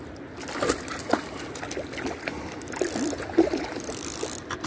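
Small water splashes and light knocks on an inflatable kayak, with scattered short clicks.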